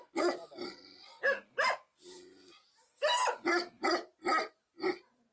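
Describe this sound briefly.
Bhote Kukur, a Himalayan livestock guardian dog, barking repeatedly in a deep, resonant voice.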